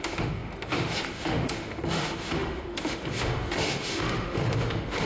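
An old office printer's plastic parts clicking and knocking irregularly, about two sharp clicks a second, around its paper feed, which is failing to pick up paper.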